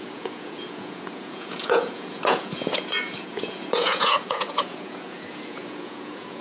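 Metal fork clinking and scraping against a stainless steel mixing bowl while zucchini slices are turned in batter, with a cluster of sharp clinks in the middle.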